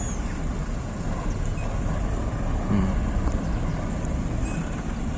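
Steady low outdoor rumble with a few faint, short high bird calls.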